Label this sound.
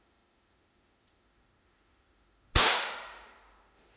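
revolver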